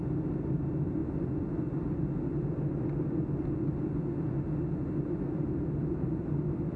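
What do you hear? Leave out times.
Steady low drone of a Boeing 757-200's Rolls-Royce RB211 turbofan engines and the airflow around the fuselage, heard from a window seat inside the cabin during the climb after takeoff. The noise holds an even level and pitch throughout, with no clear high hiss.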